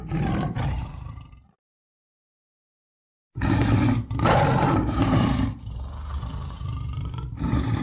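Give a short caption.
Lion roaring.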